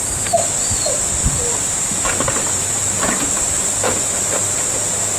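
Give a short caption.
Airedale puppy nosing among empty plastic bottles and milk cartons in a plastic paddling pool, giving scattered light knocks and clicks of plastic, over a steady high insect drone.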